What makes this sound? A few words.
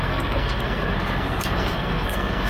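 background noise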